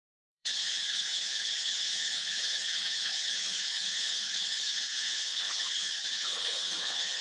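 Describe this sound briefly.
Steady, high-pitched drone of an insect chorus, cicada-like, holding an even level throughout.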